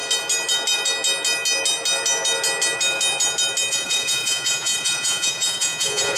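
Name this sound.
crossing bell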